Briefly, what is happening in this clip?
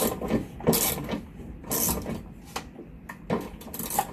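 Ratchet wrench clicking as it is swung back and forth, turning the fastener at the centre of a top-load washer's wash basket.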